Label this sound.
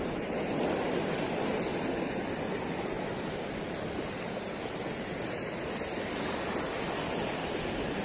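surf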